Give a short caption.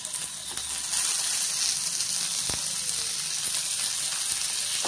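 Oil sizzling steadily in a nonstick frying pan as garlic cloves, shallots, curry leaves and tomato pieces fry.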